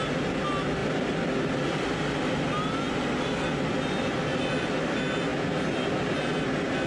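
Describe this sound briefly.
Steady rush of airflow in a glider cockpit, with an audio variometer beeping throughout.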